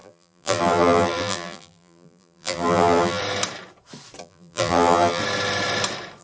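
Proxxon PD 250/e mini lathe's motor and spindle running in three short spells of one to two seconds, each starting abruptly and dying away, as passes are taken while thread-cutting with a carbide insert.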